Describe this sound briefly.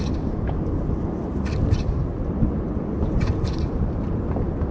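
Steady low rumble of wind and water noise on open sea from a small inflatable boat.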